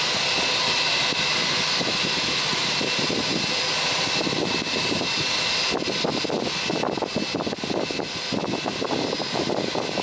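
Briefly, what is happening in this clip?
Steady jet whine from a parked Airbus A320.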